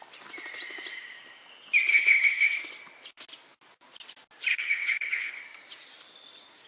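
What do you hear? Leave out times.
Birdsong.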